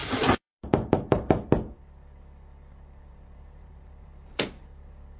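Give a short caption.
A short burst of noise.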